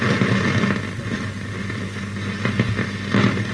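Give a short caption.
TeKaDe W367K valve radio on its shortwave IV band giving crackling static and hiss from its speaker while being tuned.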